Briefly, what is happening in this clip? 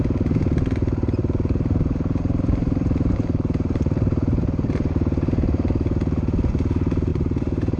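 Dirt bike engine running under throttle, heard from the rider's own bike.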